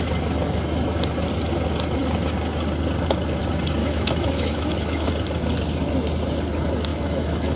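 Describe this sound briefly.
Small boat's engine running steadily at low speed.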